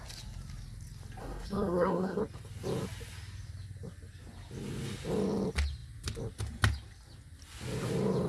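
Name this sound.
dog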